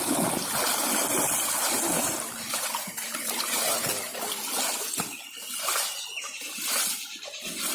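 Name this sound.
water splashing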